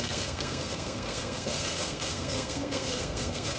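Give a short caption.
Kitchen utensils and dishes knocking and clattering during food preparation: about ten sharp, irregular knocks.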